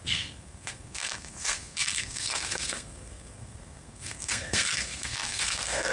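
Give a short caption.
Small clear plastic zip-lock bags of round diamond-painting drills crinkling and rustling as they are handled, faint and in short bouts with pauses between.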